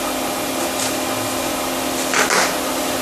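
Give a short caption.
Hard drive of a Macintosh Plus under a surface test, spinning with a steady hum.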